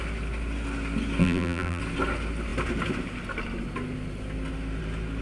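Excavator demolishing a brick building: a steady engine hum with a few scattered knocks of breaking masonry, the loudest about a second in.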